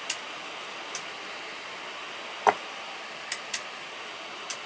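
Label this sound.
relay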